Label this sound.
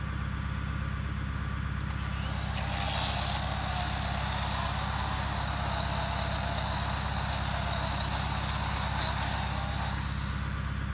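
boom lift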